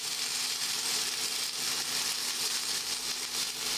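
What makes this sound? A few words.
frying pan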